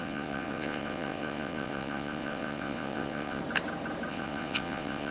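Night chorus of insects: a steady high trill with evenly pulsing calls over it, above a low steady rumble, with a couple of faint clicks.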